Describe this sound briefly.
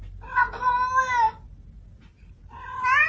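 A domestic cat meowing.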